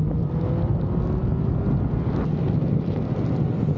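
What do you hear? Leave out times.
Vehicle engine running steadily under way with a rushing hiss.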